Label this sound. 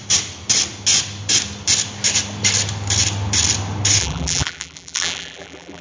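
ratchet wrench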